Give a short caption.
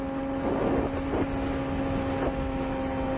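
Yamaha R6's inline-four engine heard from the rider's seat over steady wind rush, cruising with the revs easing off.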